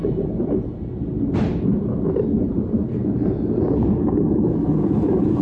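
Low, uneven rumbling noise with a sharp knock about one and a half seconds in and a few faint clicks later.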